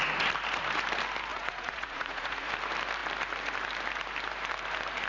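Audience applause bursting out all at once and going on as dense, steady clapping.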